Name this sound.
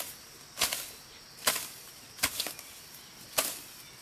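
tool strikes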